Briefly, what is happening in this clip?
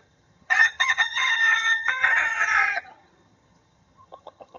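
Chickens clucking softly.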